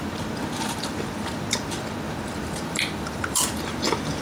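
Mouth chewing Lay's potato chips, with three sharp crunches between about one and a half and three and a half seconds in.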